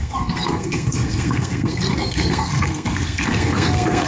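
Running footsteps on a paved path: a group of runners passing close by, their footfalls irregular and overlapping.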